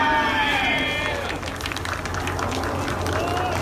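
A voice at a ballpark calls out in one long shout that falls in pitch, followed by a few sharp clicks and another short call near the end, over a steady low hum.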